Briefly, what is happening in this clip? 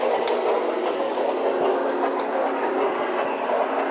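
Toy Christmas train running on its circular track.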